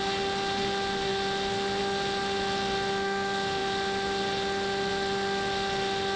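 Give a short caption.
FPV model plane's motor and propeller running with a steady whine that holds one pitch throughout, picked up by the onboard camera, with air rushing past that swells briefly a few times.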